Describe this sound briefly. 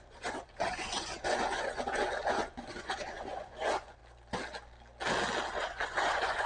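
Rustling, scraping and crinkling of packaging and items being handled close to the microphone, in irregular bursts.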